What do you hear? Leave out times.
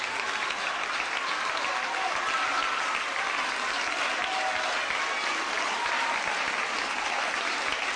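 Audience of students applauding steadily, with a few voices calling out over the clapping.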